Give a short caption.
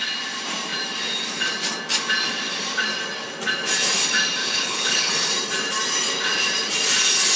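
Amtrak passenger train rolling past.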